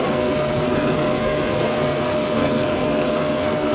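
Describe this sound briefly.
Wood lathe running while a homemade lathe knife, made from a roughing gouge, cuts a very dry, hard piece of timber. It is a steady machine noise with a thin high tone that starts abruptly.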